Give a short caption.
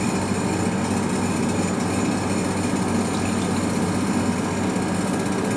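Foil cookie packet crinkling and cookies tapped down onto a steel cold plate, in short scattered clicks and rustles.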